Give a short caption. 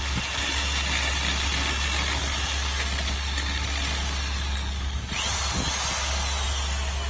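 Corded electric drill with a paddle mixer running steadily while churning wet cement slurry in a plastic bucket, a thin motor whine over a steady low hum.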